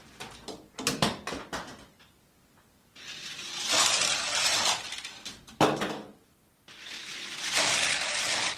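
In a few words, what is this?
toy cars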